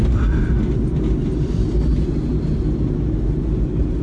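Kei van driving, its engine and road noise heard from inside the cabin as a steady low rumble.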